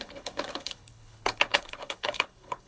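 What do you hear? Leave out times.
Torx screwdriver turning Torx 20 screws out of a washing machine's front control panel by hand: clusters of light clicks and scrapes from the driver and screws, in several bursts with short pauses between.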